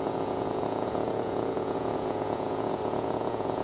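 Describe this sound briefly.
Gasoline chainsaw running steadily as it cuts into a standing tree's trunk.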